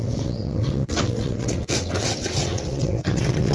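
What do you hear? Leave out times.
Glossy photocards and a photo print being handled.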